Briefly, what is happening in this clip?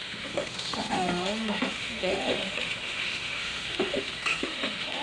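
Sweet potato slices frying in butter in a rice cooker's inner pot: a steady sizzle, with a spoon clicking against the pot many times as they are stirred.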